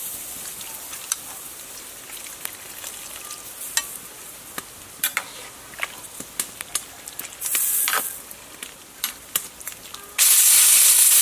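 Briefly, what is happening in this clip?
A pot of fish soup boiling, with a metal ladle clinking against the pot many times as tamarind water is ladled in and stirred.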